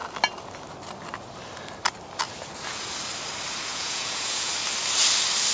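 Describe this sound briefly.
A few light clicks and scrapes of a knife against a cast-iron ridged grill pan as a buttered cheese toastie is turned.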